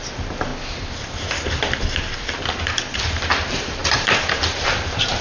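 Paper ballot slips being written on and handled: scattered light pen taps, scratches and paper rustles, with a sharper click about four seconds in, over a low room hum.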